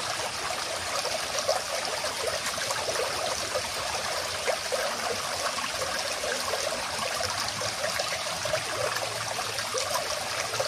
Soundscapes > Nature
Small Stream in a Forest